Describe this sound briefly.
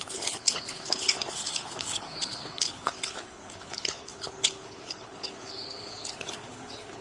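Close-miked eating: wet chewing of pan-fried pork intestines with rice, with wooden chopsticks clicking and scraping against the bowl in many small sharp clicks throughout.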